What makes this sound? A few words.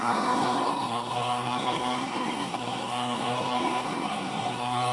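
brush cutter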